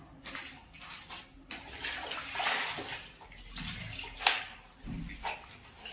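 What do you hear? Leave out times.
Hand-washing laundry in plastic buckets: scattered splashes and knocks.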